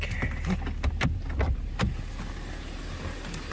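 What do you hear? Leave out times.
Car doors and cabin being handled as people climb out and back in: a run of clicks and knocks.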